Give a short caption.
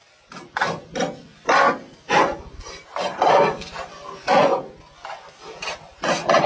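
Hand saw cutting through a wooden board: repeated back-and-forth strokes in runs with short pauses.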